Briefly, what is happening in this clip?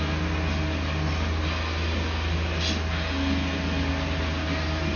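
A steady low machine hum, like a running fan or motor.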